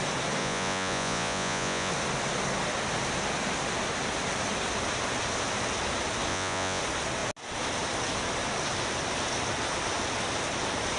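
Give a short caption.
Heavy rain falling on a swimming pool and wet paving, a steady hiss.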